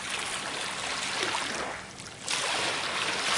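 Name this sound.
waves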